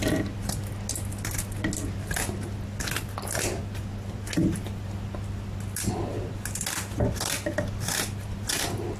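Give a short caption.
Kitchen scissors snipping through a salmon's fins: a series of short, crisp snips at uneven intervals.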